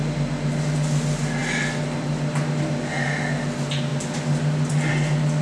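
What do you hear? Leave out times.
Steady low mechanical hum inside a steel tank.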